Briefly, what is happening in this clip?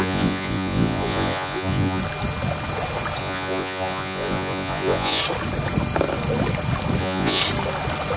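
Metal camp cookware being handled.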